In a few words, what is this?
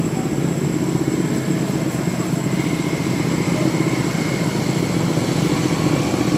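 rumble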